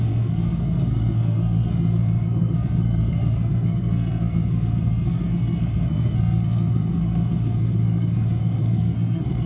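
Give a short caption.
Powerboat engines idling loudly and steadily as the boat is powered onto its trailer.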